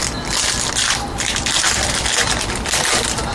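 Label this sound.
foil wrapper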